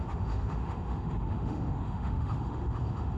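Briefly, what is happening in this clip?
Outdoor ambience: insects chirping faintly in short repeated calls over a steady low rumble.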